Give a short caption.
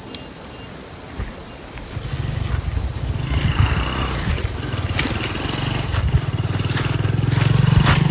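Field insects chirring: a steady, high-pitched trill.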